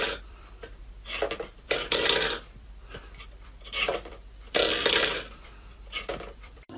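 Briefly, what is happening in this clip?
Stainless steel food bowls knocked about on a wooden floor by a cat, in a series of short clattering bursts.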